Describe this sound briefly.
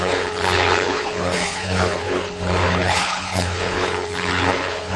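SAB Goblin 500 electric RC helicopter flying aerobatics: a motor and rotor whine that swings up and down in loudness, with several short loud swells of noise.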